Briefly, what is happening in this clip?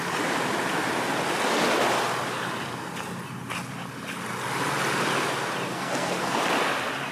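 Small waves washing onto a sand beach.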